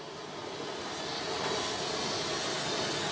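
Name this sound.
steam locomotive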